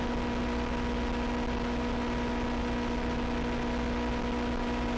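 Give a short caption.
Honda CBR500R's parallel-twin engine droning at a steady cruise.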